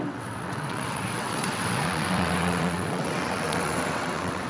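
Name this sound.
tiller engine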